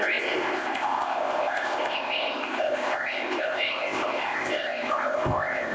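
Audience chatter in a large hall, many overlapping voices with no single clear talker. A low thump comes about five seconds in.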